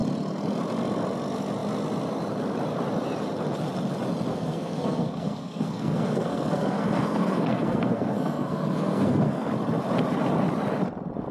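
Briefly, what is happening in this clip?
Motor vehicle driving on the road, heard from on board: a steady mix of engine and road noise.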